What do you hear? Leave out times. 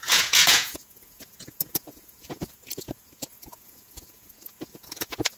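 Hands handling a 3D-printed bracket and small M3 screws at a NEMA 17 stepper motor.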